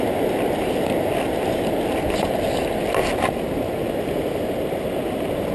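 Steady rush of stream water flowing around the wader, with three short sharp clicks about two to three and a half seconds in.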